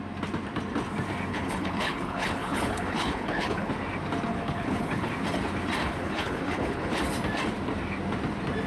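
Arriva Trains Wales Class 175 diesel multiple unit running in close past the platform as it arrives, a steady rumble with regular clicks of its wheels over the rail joints, about two a second.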